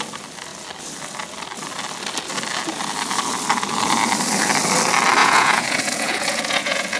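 Four-wheel kick scooter's wheels rolling on wet asphalt, a hiss that grows louder as it comes closer and peaks as it passes about four and a half seconds in.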